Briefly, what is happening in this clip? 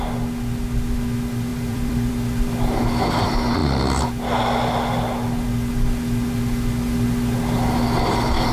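A man snoring in his sleep with obstructive sleep apnea.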